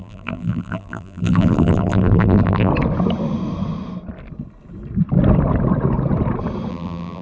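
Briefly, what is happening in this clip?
Scuba diver breathing through a regulator underwater.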